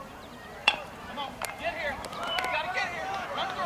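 A baseball bat hits a pitched ball with one sharp crack about a second in. Spectators then break into overlapping shouting and cheering.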